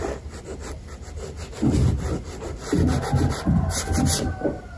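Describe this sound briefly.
Wax crayon rubbing and scratching on paper in runs of quick repeated strokes, faint.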